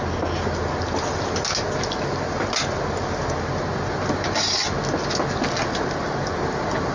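Melted butter being poured from a glass measuring cup over vegetables in an aluminium foil pack: quiet, with a few soft clicks and crinkles of the foil, the sharpest about three seconds in and a short rustle near five seconds.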